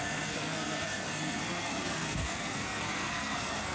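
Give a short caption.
Handheld hair dryer blowing steadily.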